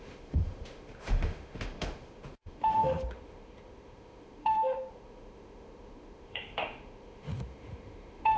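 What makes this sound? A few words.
tone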